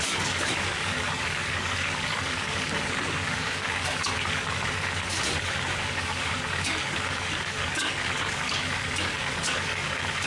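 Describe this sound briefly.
Battered food deep-frying in a frying pan of oil: a steady bubbling sizzle with sharp crackles and pops scattered through it.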